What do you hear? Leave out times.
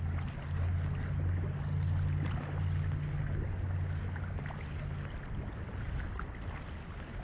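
Kayak paddle strokes in river water.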